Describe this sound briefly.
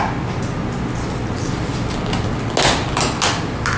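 Scattered light clicks and taps of things being handled on a table, a phone and a spoon against takeout containers.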